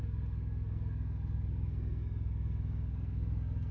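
Heavy-truck diesel engine idling steadily, a low even hum heard from inside the cab.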